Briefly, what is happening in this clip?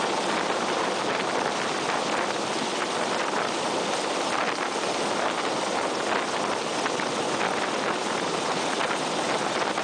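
AgustaWestland AW101 Merlin helicopter hovering: steady, loud rotor and turbine noise mixed with wind buffeting the microphone in the rotor downwash.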